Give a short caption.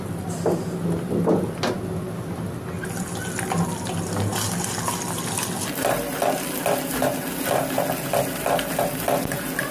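Beaten eggs sizzling in hot oil in a nonstick frying pan while a plastic spatula scrapes and taps through them, breaking them into scrambled pieces.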